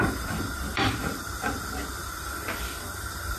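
Wooden rolling pin knocking twice, about a second apart, against a heated granite-coated flat pan as a thin sheet of yufka dough is unrolled onto it, followed by a faint steady hiss with a few light ticks.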